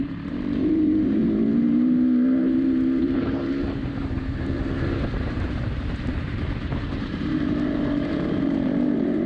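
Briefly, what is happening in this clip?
An engine running hard at high revs, its note wavering up and down.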